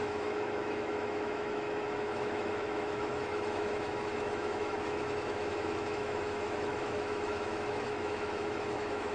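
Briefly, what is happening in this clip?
Bandsaw switched on.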